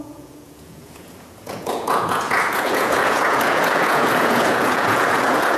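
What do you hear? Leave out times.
A church congregation applauding.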